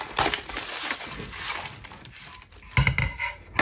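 Plastic wrapping crinkling and rustling as a wall mount is unwrapped, with a click about half a second in. Near the end come a few clicks and one sharp clack, the loudest sound, as the hard plastic mount and a small bag of screws and wall anchors are handled on the table.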